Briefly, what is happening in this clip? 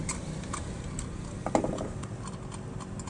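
Scattered light clicks and taps of a screwdriver and hand on the metal capacitor cover of an electric water pump motor.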